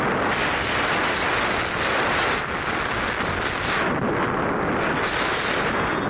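Steady, loud wind buffeting on the microphone of a moving motorcycle, with engine and road noise underneath.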